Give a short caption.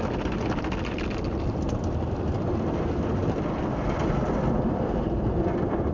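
Automatic tunnel car wash heard from inside the car's cabin: cloth brushes scrubbing over the windshield and body while water and foam spray onto the car, a loud steady rumbling wash.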